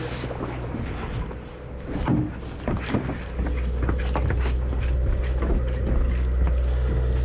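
A fishing party boat's engine drones steadily and low, growing stronger about three seconds in. Scattered knocks and bumps sound over it.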